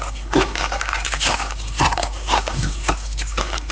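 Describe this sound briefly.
Close-miked biting and chewing of crunchy, icy frozen chunks.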